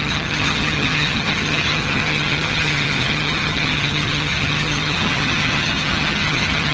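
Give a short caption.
The Whitelock Tinker Toy's 48-cylinder two-stroke engine, built from Kawasaki KH250 triple-cylinder units, running steadily at an even pitch.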